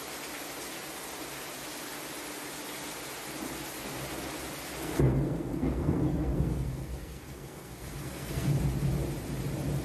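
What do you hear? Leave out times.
Steady rain hiss.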